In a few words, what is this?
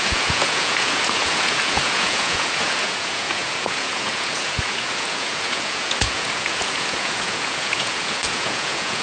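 rain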